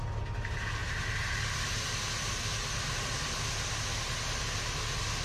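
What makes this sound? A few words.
wheel loader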